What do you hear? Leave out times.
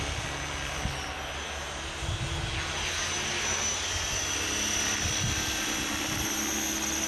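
Align T-Rex 550E electric RC helicopter flying in idle-up, its high headspeed flight mode.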